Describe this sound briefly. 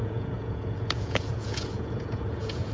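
A steady, unchanging engine hum heard from inside a vehicle cab, with scattered light clicks and knocks.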